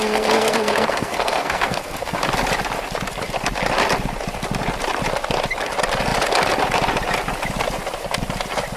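Toy vehicle running with a continuous rattling clatter and a low hum.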